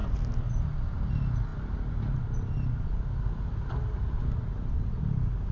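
Wind buffeting the action camera's microphone, a steady low rumble, with a few faint short high chirps over it.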